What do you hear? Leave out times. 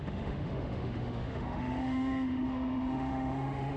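Four-cylinder engine of a Stinger 8 figure-8 race car at race pace.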